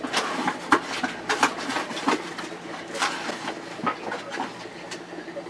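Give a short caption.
Rustling and crinkling of packing paper and cardboard as a parcel is unpacked by hand, with irregular small clicks and knocks of items being handled on a wooden workbench.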